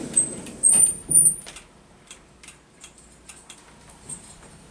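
Elevator cab's stainless steel sliding doors moving. Three short, very high-pitched sounds come in the first second and a half, followed by scattered light clicks.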